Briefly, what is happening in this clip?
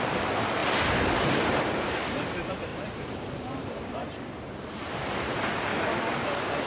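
Ocean surf washing against the shore in long swells.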